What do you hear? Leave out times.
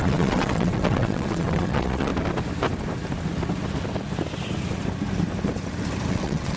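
Harley-Davidson V-twin motorcycle engines running in a group ride, heard from aboard one of the moving bikes.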